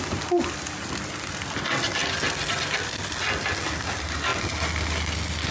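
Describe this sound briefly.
Shaved-ribeye cheesesteak sandwiches sizzling on a flat-top griddle.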